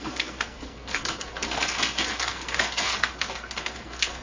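Plastic snack wrappers crinkling as packets are opened: an irregular run of crackles, with one sharper crackle near the end.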